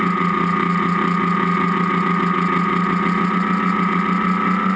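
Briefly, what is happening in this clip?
Tricopter's electric motors and propellers whining steadily, heard from the camera on board, the pitch wavering a little as the throttle changes.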